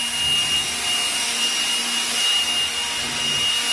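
Handheld cordless blower running steadily: a constant high motor whine over a rush of air.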